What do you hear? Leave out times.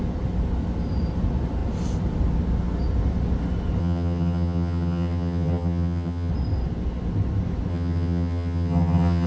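Pittsburgh Red Line light-rail car running, heard from inside the car: a steady low rumble of wheels on rail.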